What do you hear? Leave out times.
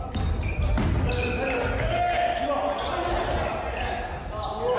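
Live sound of a basketball game on a hardwood gym court: players shouting and calling to each other, with the ball bouncing on the floor, echoing in the large hall.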